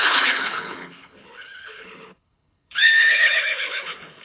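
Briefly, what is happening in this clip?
Horses neighing.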